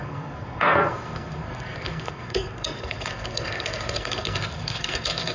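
Wire whisk beating egg yolks into a thick batter in a glass bowl: a fast, irregular run of small clicks and scrapes as the wires hit the glass. It starts about two and a half seconds in and gets busier. A single sharp knock comes about a second in.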